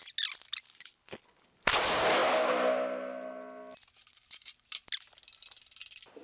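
A single 7.62x54R machine-gun shot striking a 6 mm Hardox steel armour plate, which rings with a long metallic ring of several tones that fades and then stops suddenly about two seconds later. Short clicks of the gun being handled come before and after the shot, and footsteps near the end.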